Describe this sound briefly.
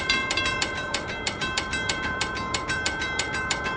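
Two Western Cullen Hayes mechanical level-crossing bells start ringing together as the crossing activates, a rapid, steady stream of strokes.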